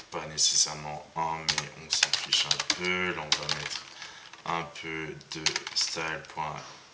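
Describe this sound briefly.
Computer keyboard typing.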